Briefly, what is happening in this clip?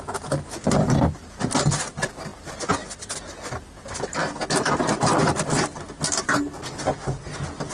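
Handling noise as cable ties are threaded through a polycarbonate wheel disc and the bicycle spokes and pulled tight: irregular clicks, short ratcheting runs and rustles of the stiff plastic sheet, in scattered bursts with a few sharper clicks.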